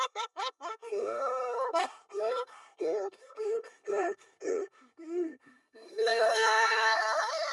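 A man laughing hard in quick, rapid bursts that come more slowly as the fit goes on. About six seconds in comes a long, high, held vocal sound at one pitch, and it cuts off suddenly at the end.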